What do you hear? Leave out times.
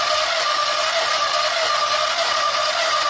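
Multikids My Style toy sewing machine running steadily, its small electric motor driving the needle forward along a straight seam: an even whir with a steady hum.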